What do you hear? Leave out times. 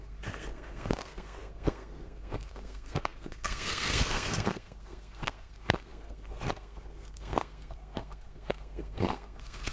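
Shaved ice crunching and crackling as it is bitten and chewed close to the microphone, a run of sharp cracks.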